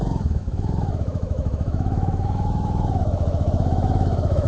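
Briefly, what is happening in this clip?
A motorcycle engine running close by, its pitch rising and falling.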